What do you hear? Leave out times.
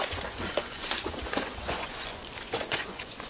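Footsteps on earth and dry brush, with leaves and twigs rustling and crackling at an irregular pace.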